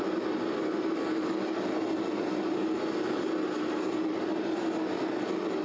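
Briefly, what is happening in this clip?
Propane forge burner running with a steady rushing noise and a low hum, heating a Damascus knife blade to quench temperature.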